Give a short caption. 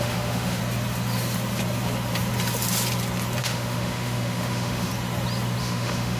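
Steady low electric hum from a running electric fan.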